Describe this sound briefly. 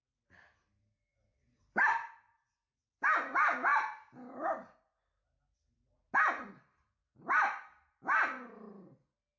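A dog barking repeatedly.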